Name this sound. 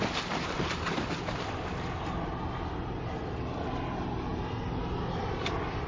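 fish splashing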